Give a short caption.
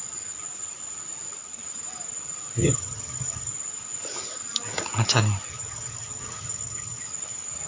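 Steady high-pitched insect chorus, a constant drone.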